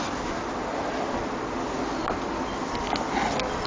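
Handling noise: one sharp click about two seconds in, then a few faint ticks, over a steady low hiss.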